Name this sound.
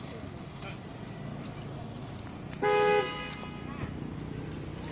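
vehicle horn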